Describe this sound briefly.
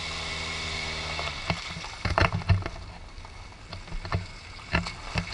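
A car driving through a shallow creek ford: water washing and splashing around the tyres over the running engine, with a number of short, sharp knocks along the way.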